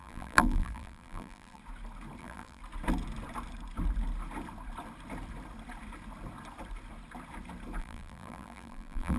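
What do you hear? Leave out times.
Water splashing and sloshing around a six-person outrigger canoe (OC6) under paddle.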